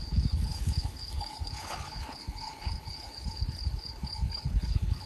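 Field cricket chirping steadily, a high, evenly pulsed trill of about four chirps a second, over a low, uneven rumble.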